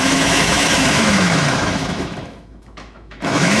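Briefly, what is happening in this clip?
Ninja countertop blender running its preset smoothie program on a jar of frozen fruit, spinach and water.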